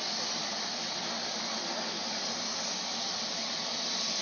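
Medical helicopter's turbine engine running on the ground after landing: a steady rush with a thin, high whine, swelling slightly twice in the second half.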